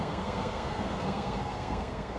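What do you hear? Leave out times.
Freight train running past, its wheels clattering over the rail joints.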